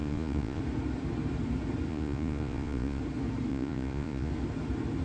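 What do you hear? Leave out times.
Steady rumble of laboratory ventilation airflow, with a faint constant hum.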